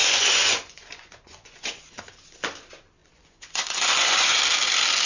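Two Velcro straps ripped open one after the other: a rasping tear ending about a second in, then a second tear from about four seconds in, with a few light taps between.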